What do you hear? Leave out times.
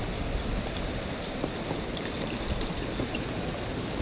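Steady rushing of stream water.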